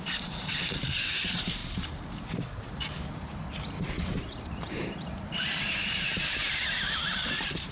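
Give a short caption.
Vaterra Twin Hammers RC rock racer crawling over wooden boards: its brushless motor whines in short bursts of throttle, mixed with knocks and scrapes of tyres and chassis on the wood.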